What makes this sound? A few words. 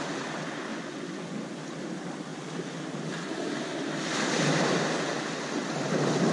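surf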